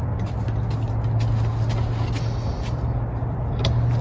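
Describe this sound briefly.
Light scrapes and small clicks of hands handling electrical wire and tape at a metal outlet box.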